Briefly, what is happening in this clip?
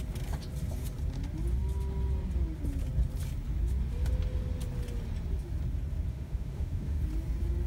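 A vehicle's engine running low and steady, heard from inside the cab while driving slowly and turning through a parking lot, with a fainter tone that rises and falls several times and a few sharp clicks.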